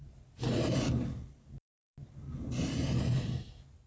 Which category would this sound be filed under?
Sound effects > Objects / House appliances